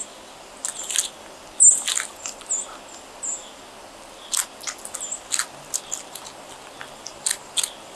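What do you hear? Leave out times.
Crows pecking at food on gravel close to the microphone.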